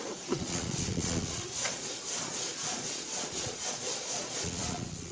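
Rhythmic rasping scrape, several even strokes a second, with low rumbling handling noise mixed in twice.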